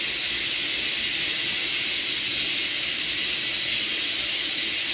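Steady, even hiss with no distinct sounds in it: the background noise of the recording.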